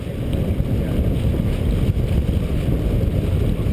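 Steady wind rumble on the camera microphone aboard a J/124 sailboat under way, with water rushing along the hull.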